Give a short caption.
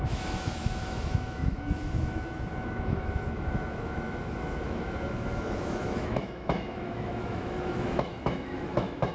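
A Hankyu electric train passes through a level crossing. Its motor whine rises steadily in pitch over most of the passage, and its wheels click over the rail joints.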